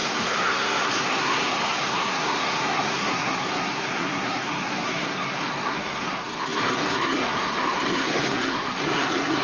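Large hydraulic excavators' diesel engines running under load, a steady mechanical drone with a faint high whine over it; the sound dips briefly and shifts about two-thirds of the way through.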